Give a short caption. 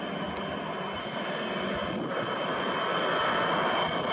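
Four Soloviev D-30KP turbofans of an Ilyushin Il-76 at takeoff power as it lifts off and climbs past.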